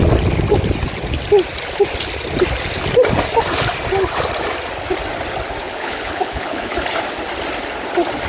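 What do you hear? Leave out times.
Shallow stream water splashing and sloshing as a person wades through it and gropes along the bank with his hands.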